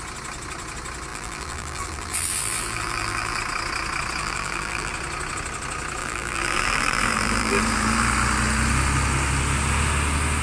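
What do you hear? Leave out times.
Mercedes-Benz coach's diesel engine idling steadily.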